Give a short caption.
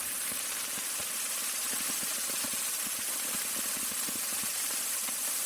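Komet 'Strahlensonne B' firework sun spraying sparks from its fountain charges: a loud, steady hiss with a fine crackle running through it.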